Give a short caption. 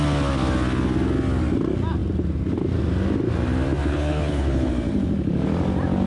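Trail motorcycle engines running and being revved up and down again and again as the bikes are worked up a muddy climb.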